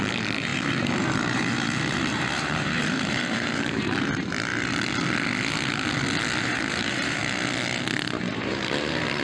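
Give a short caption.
Motocross dirt bikes racing on a dirt track, their engines revving up and down in pitch as they accelerate and pass.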